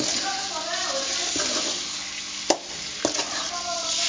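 Raw prawns and onion masala sizzling in a metal wok as a metal spoon stirs them, with a sharp clink of the spoon against the pan a little before three seconds in and a lighter one just after.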